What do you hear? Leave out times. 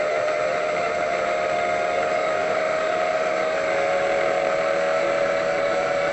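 Honda NSR150's two-stroke single-cylinder engine running at low road speed.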